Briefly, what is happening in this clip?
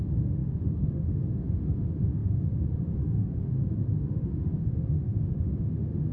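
Jet airliner in flight heard from inside the cabin: a steady, low-pitched rush of engine and airflow noise with no change in level.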